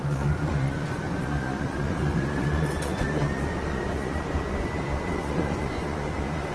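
Chichibu Railway electric train heard from inside the driving cab as it pulls away, the motor whine rising slowly and steadily in pitch as it gathers speed, over a steady low rumble of the running gear.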